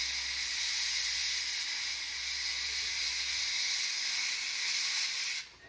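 Steam hissing steadily from the cylinder drain cocks of the wood-fired steam locomotive John Molson. The hiss cuts off suddenly about five seconds in.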